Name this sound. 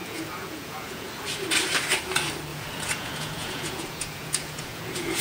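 book pages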